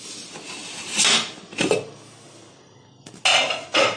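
Pressure cooker lid being worked loose and lifted off the pot: a few sharp metal clanks and scrapes, the loudest about a second in and two more close together near the end.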